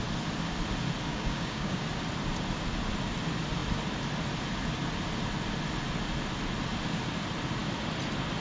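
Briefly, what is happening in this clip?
Steady, loud rushing noise with no rhythm or pitch, starting abruptly and holding an even level throughout.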